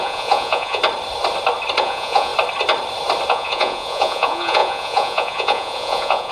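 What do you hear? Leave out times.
Sampled sound of a fast-working steam locomotive feedwater pump, played by the model's ESU LokSound 5 XL sound decoder through its speaker.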